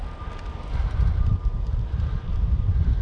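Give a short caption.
Wind buffeting the microphone of a moving bicycle ride, coming in gusts, with a faint steady high whine underneath.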